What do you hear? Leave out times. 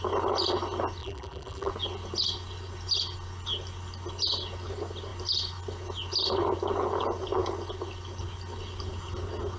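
Osprey calling at the nest.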